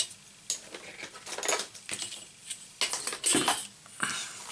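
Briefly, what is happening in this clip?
Paper and card stock being handled and slid about on a craft mat.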